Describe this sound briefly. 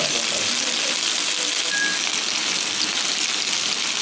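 Sliced poplar mushrooms sizzling steadily in a frying pan.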